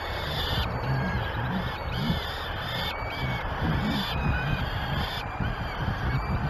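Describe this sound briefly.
Peregrine falcon chicks begging as an adult feeds them.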